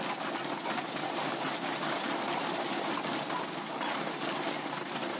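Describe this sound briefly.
A dog mill (dog treadmill) running under a dog's fast strides: a steady rattling rumble with quick clicks.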